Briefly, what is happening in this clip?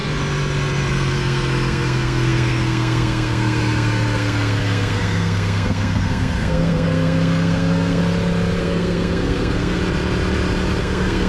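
2019 Yamaha R1's 998 cc crossplane inline-four running under way.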